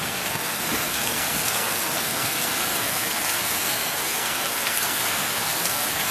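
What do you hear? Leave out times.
Steady heavy rain falling during a thunderstorm, with a low rumble of thunder at times.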